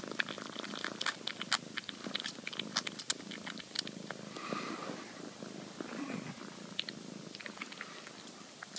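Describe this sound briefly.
A black cat purring faintly while it sucks on a person's ear, with many small wet sucking clicks over the purr.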